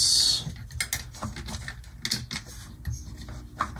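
A short hiss, then light clicks and taps of a hand handling a plastic Roco ICE2 model train on its track, over a faint steady hum from the model's motor running while the train does not move.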